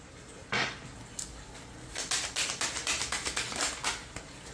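A deck of cards being shuffled by hand on a table. There is one sharp tap about half a second in, then a quick, uneven run of card clicks and slaps, several a second, over the second half.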